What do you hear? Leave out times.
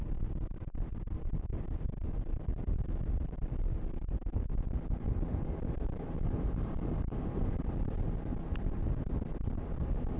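Outboard motor pushing a loaded fishing skiff at speed, with water rushing past the hull and heavy wind buffeting the microphone.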